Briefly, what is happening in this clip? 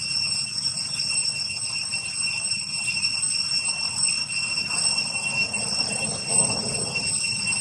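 A steady, high-pitched insect drone, a chorus of calling insects, holding one ringing pitch without a break.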